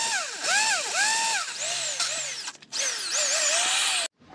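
Corded electric drill boring into a ceramic floor tile, its motor whine dipping and rising in pitch again and again as the bit bites and the trigger is eased, running lower and slower through the second half. The sound cuts off suddenly near the end.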